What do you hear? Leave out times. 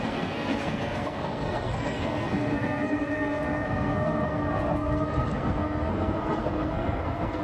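Trenord double-deck passenger train rolling past, its wheels clattering over the rail joints with a steady rumble.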